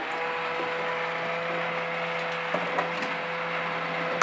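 A steady low electrical hum with a few faint clicks, and a short rustle of plastic ball-pit balls being shifted near the end.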